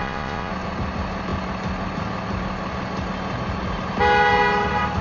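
Car horn honking twice, about four seconds apart, each honk roughly a second long. A steady engine hum runs between the honks.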